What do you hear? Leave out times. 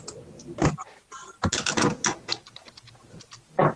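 Scattered light clicks and taps.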